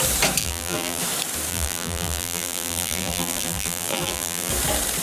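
Eye round steaks sizzling on a hot charcoal grill grate as they are flipped with metal tongs, with a steady hiss and a few sharp clicks of the tongs against the grate.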